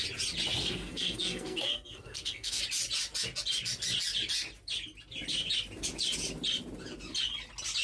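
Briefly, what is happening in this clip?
Many caged pet birds, cockatiels and other small parrots, chirping together in a dense, continuous chatter of short high chirps.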